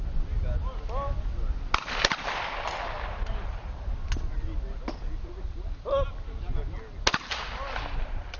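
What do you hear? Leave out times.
Shotguns firing at clay targets in a trap shoot.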